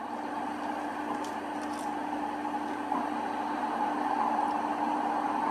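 Steady hum inside a car cabin, an even noise with a low constant tone running under it.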